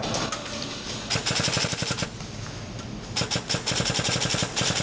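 Airsoft gun firing two rapid full-auto bursts: a short one about a second in and a longer one of nearly two seconds near the end.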